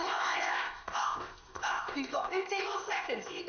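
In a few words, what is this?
footsteps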